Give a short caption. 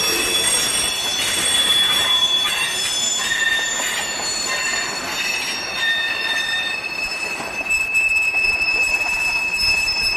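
Wheels of a long mixed freight train's tank cars and gondolas squealing as they roll through a tight curve, several high steady squeals at once, one holding on through most of the passage, over the rumble of the cars.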